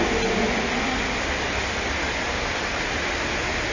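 Steady, even background hiss with no speech: recording noise or room tone.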